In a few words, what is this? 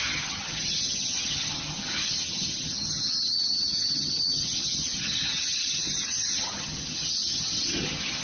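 gas jet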